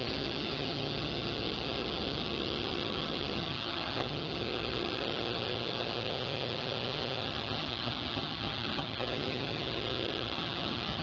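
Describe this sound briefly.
Nine-cylinder, four-stroke Continental R975 C1 radial engine running on a test stand, its speed easing up and down gently several times.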